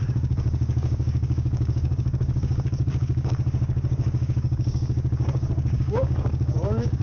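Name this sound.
outboard motor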